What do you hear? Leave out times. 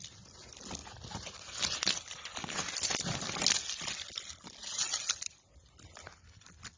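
Gloved hands digging through loose dirt and debris, crunching and scraping in several bursts with short pauses between.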